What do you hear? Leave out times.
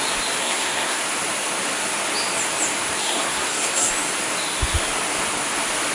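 Steady rush of a waterfall pouring onto rocks, with short bird chirps scattered over it.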